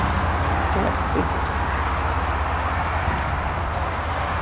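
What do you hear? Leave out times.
Steady outdoor background noise: a constant low rumble under an even hiss.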